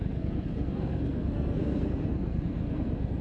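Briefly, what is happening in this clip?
Motorcycle engine running at road speed, heard from the rider's seat with steady wind and tyre noise. The engine pitch rises and falls a few times as the throttle changes.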